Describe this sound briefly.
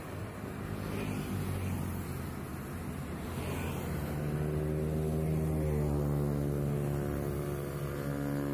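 Road traffic passing close by: engine and tyre noise of cars going past.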